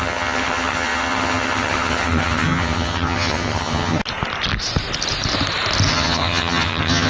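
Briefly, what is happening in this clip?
Waterfall rushing steadily.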